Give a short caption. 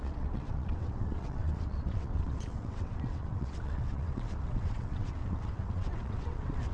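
Wind rumbling on the action camera's microphone while its holder runs, with faint footfalls of running on a paved path.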